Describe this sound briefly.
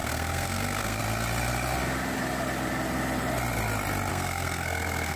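Diesel tractor engines of a Mahindra Yuvo 575 DI and an Eicher 380 working under heavy load, as the Mahindra tows the Eicher and its loaded trolley out of deep mud.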